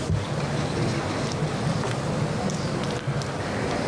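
Audience applauding steadily, a dense even patter of many hands clapping.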